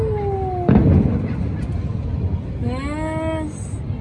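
Distant New Year fireworks: one sharp bang about a second in, over a low steady rumble. A long, slowly falling wail runs up to the bang, and a shorter rising wail comes near three seconds.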